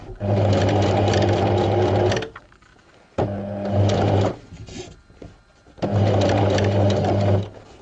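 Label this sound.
sewing machine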